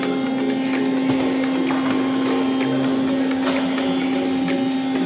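Hydraulic tilting drive of a Booston ER-03H butterfly assembly table running with a steady hum while one table tilts up toward vertical, with scattered light clicks.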